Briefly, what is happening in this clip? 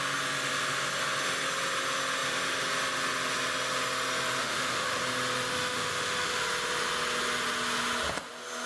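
Porsche Macan GTS's twin-turbo V6 through a tuned exhaust.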